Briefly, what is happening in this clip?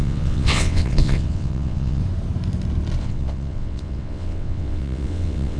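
Steady low rumble.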